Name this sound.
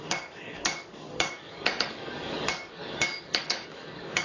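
hammer on anvil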